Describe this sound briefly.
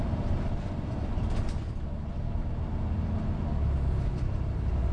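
Cummins ISX12 inline-six diesel engine of a commuter coach pulling away from low speed and accelerating hard.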